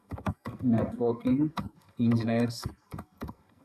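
Keystrokes on a computer keyboard, a run of separate clicks as a short word is typed, with a man speaking briefly twice between them.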